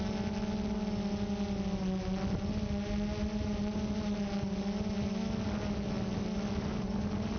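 Quadcopter drone's electric motors and propellers humming steadily in flight, recorded by the camera on board. The pitch holds nearly level, wavering slightly as the drone adjusts.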